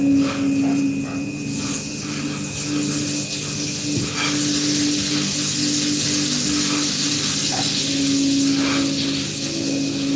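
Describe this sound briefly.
Kitchen tongs clinking and scraping against ceramic bowls and a baking dish a few times as pork chops are dipped in egg and breadcrumbs, over a steady low hum.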